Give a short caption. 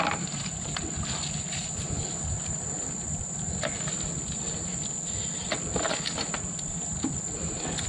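A hand rummaging through a heap of wet seaweed, picking out small shrimp.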